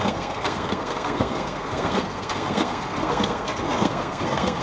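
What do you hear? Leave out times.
New Idea inline square baler running under load: a steady mechanical clatter of rapid knocks and rattles from the pickup, feeder and plunger packing hay into the bale chamber.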